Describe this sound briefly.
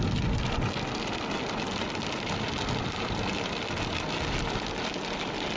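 Herd of reindeer walking on an asphalt road: a dense, uneven patter of many small clicks from their hooves and legs.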